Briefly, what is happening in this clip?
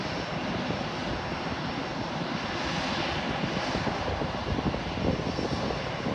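Airbus A320's twin jet engines running at taxi power as the airliner taxis in after landing: a steady rumble and whine that swells and eases a few times.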